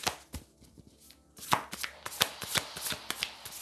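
A tarot deck being shuffled by hand: an irregular run of quick card slaps and flicks, with a short lull about a second in.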